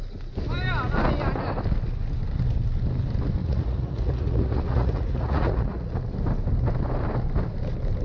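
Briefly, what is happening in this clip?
Wind buffeting the microphone of a fork-mounted action camera as a mountain bike rides over dirt, paved and grassy tracks, with the front tyre and bike rattling over the ground.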